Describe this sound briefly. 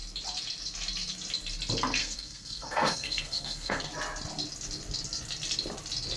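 Kitchen work sounds: a steady high hiss under a scattering of sharp knocks and clicks from utensils.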